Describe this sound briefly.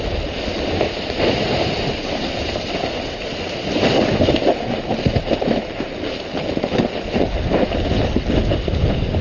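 Mountain bike descending a forest trail: knobby tyres rolling and crunching over gravel and thick dry fallen leaves, with frequent knocks and rattles as the bike hits bumps, and a low rumble of wind on the microphone.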